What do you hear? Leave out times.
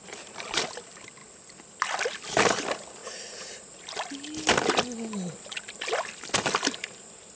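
Shallow lake water splashing and sloshing irregularly as a person wades and gropes with her hands along the muddy bottom, with several sharper splashes scattered through.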